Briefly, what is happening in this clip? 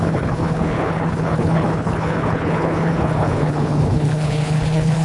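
Y6 multirotor drone's motors and propellers, heard from its onboard camera as a steady, even-pitched hum.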